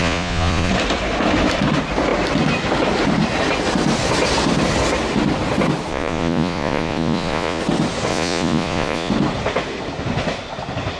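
Renfe Media Distancia electric multiple unit passing close at speed: running noise with a regular clickety-clack of its wheels on the rails, fading away over the last few seconds.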